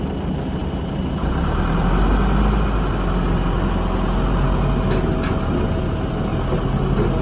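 JCB 3DX backhoe loader's diesel engine running, growing louder about one and a half seconds in. A single sharp knock sounds near the end.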